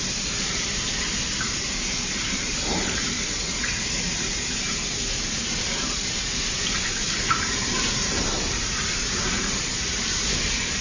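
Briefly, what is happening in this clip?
Scrubbing strokes in a stainless steel kitchen sink.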